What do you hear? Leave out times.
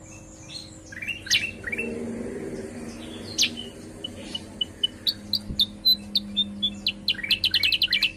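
Caged bulbuls (kutilang) singing: short, clear whistled notes and chirpy phrases.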